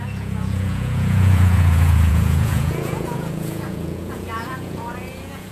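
A motor vehicle passing close by: its engine hum and road noise build to a peak about one and a half seconds in and then fade away.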